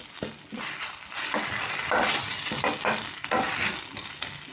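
Wooden spatula stirring and scraping onion and tomato masala frying in a pan, with a soft sizzle and irregular scrapes and knocks of the spatula against the pan as the tomatoes cook down.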